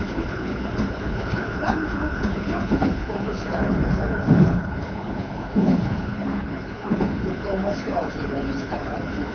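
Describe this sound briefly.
Rhaetian Railway regional train running along the track, a steady rolling noise with a constant whine and scattered clicks from the wheels on the rails.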